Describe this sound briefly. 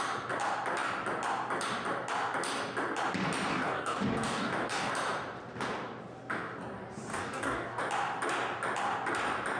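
Table tennis ball hit back and forth in a long rally.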